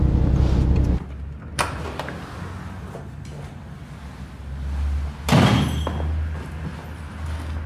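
A car engine idling with a low rumble that cuts off abruptly about a second in, then a faint click, and a door slamming shut about five and a half seconds in.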